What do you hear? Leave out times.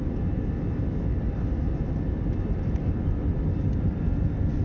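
Cabin noise of an easyJet Airbus A320-family jet airliner on its takeoff roll, heard from a window seat beside the wing. The engines at takeoff thrust give a steady heavy rumble with a faint whine over it.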